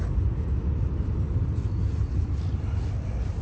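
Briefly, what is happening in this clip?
A hand stroking a brown tabby cat's fur close to the microphone.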